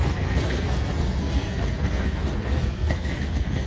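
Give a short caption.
Freight train cars (tank cars and covered hoppers) rolling past, steel wheels running on the rails.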